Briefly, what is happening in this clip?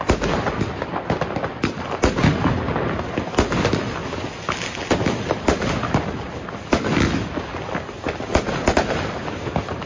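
Iskra Neon King firework going off.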